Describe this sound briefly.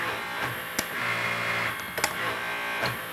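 Electric hydraulic pump running the Snap-on LTQ low-profile hydraulic torque wrench as it is cycled from the remote pendant.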